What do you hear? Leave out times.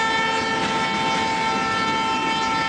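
Freight cars of a BNSF local train rolling past, their wheels clattering over the rails.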